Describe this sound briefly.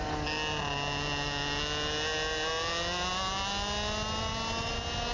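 Onboard sound of a racing kart's two-stroke engine at full race pace. The pitch climbs steadily along each straight and drops sharply under braking into each corner, several times over.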